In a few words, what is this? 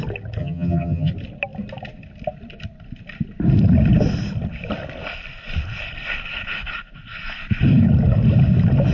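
scuba bubbles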